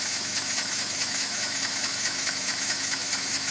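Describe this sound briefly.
Homemade scrap-built piston engine running on compressed air from a compressor instead of steam, hissing steadily with fast, even exhaust puffs.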